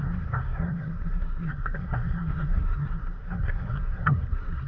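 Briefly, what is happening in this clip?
Steady low rumble of a small outboard fishing boat riding on choppy water, with frequent small knocks and slaps from the hull and gear throughout.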